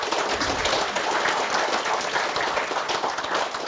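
Audience applauding, a dense steady clatter of many hands clapping that begins to thin out near the end.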